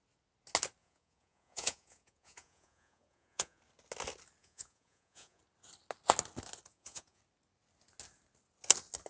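Dry leaves, pine needles and twigs crunching and rustling in irregular steps as someone pushes through dry brush, with a single sharp crack about three and a half seconds in.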